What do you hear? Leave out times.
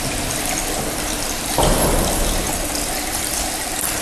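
Steady trickling water from a small stacked-stone fountain, over a low steady hum.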